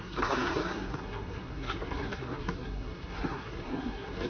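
Sea water lapping and gurgling among concrete tetrapod blocks, with a louder slosh about half a second in.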